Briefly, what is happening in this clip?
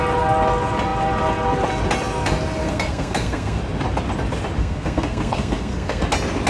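A long train of covered hopper cars rolling past at close range: a steady heavy rumble with wheels clicking over the rail joints.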